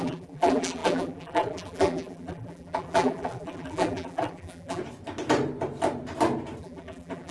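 Screwdriver backing a screw out of a Kenmore top-load washer's control console, with a sharp click about twice a second as the handle is turned.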